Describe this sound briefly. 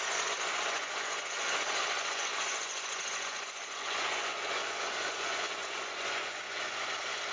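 Case IH 956 XL tractor's six-cylinder diesel engine running steadily under load as it pulls a reversible plough through wet, heavy soil.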